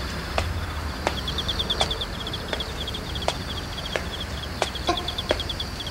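Crickets chirping in fast, high trills, with a steady tread of footsteps, one sharp step about every 0.7 s.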